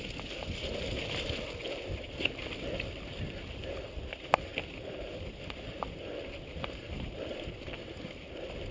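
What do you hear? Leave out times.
Mountain bike riding fast over a dirt forest singletrack: a steady rumble of tyres and wind on the microphone, with sharp rattles and knocks from the bike over bumps.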